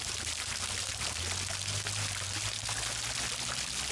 Sound effects > Natural elements and explosions
250710 20h24 Esperaza Place de la laïcité - NW edge - Top of fountain - MKE600
Subject : Recording the fountain from Place de la laicité in Esperaza. Here focusing on top of the fountian. Sennheiser MKE600 with stock windcover P48, no filter. Weather : Processing : Trimmed in Audacity.
2025, Aude, Hypercardioid, MKE-600, MKE600, FR-AV2, Juillet, Shotgun-microphone, Single-mic-mono, 11260, Esperaza, top, output, Tascam, Shotgun-mic, July, Sennheiser